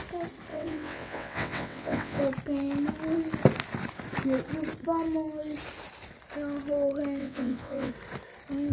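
Plastic candy wrappers and a plastic bag crinkling and rustling as candies are pushed into a tissue-paper piñata. A high-pitched voice makes short wordless sounds over it.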